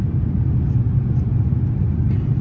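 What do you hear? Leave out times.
Steady low rumble of a jet airliner in cruise, engine and airflow noise heard from inside the passenger cabin.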